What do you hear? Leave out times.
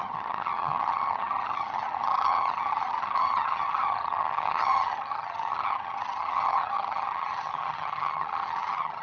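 A large flock of sandhill cranes calling all at once, a dense unbroken chorus, as flocks leave their roost and fly off.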